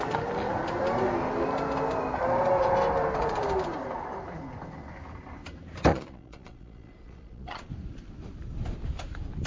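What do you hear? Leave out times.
Battery-powered stand-on mower's electric drive motors whining, the pitch sliding up and down as it speeds up, slows and turns, in two spells. Sharp knocks and clanks come in between and through the last part as it rolls up the ramp onto the trailer.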